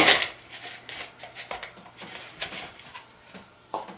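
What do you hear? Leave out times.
Irregular clinks, knocks and scraping of mixing cups and a stir stick as resin is mixed and divided into cups.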